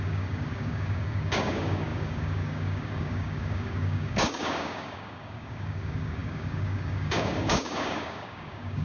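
Handgun shots fired at an indoor range: a fainter shot about one and a half seconds in, a loud one near the middle, and a close pair near the end, each with a short echoing tail. A steady low hum runs underneath.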